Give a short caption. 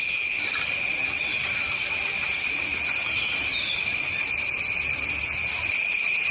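Steady, high-pitched drone of a forest insect chorus, jumping in loudness a few times.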